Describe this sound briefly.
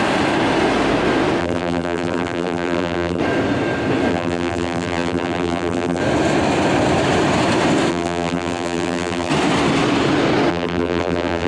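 Empty autorack freight cars rolling past close by: a steady rumble and rattle of steel wheels clicking over the rails, with a faint thin squeal coming and going.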